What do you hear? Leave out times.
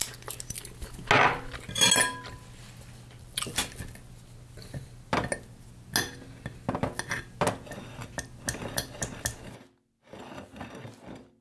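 Fork and knife on a plate while eating pancakes.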